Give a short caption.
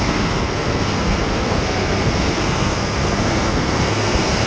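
Paramotor engine and caged propeller running steadily in flight, an even drone that holds its level throughout.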